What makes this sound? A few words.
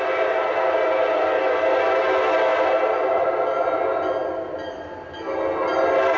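train horn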